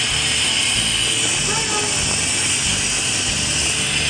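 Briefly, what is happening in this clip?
Instant Pot electric pressure cooker venting steam through its pressure release valve in a quick release: a steady, strong hiss. The cooker is still under pressure after cooking.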